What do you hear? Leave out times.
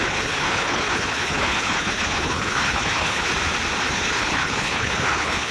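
Steady rush of wind and road noise from a 4x4 off-road vehicle driving over flat gravel desert, heard through a camera mounted outside the body, with the wind buffeting the microphone.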